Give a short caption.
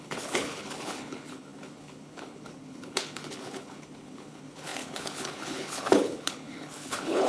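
Cardboard burger box being handled and turned over in the hands: irregular scrapes, taps and rustles of fingers and card.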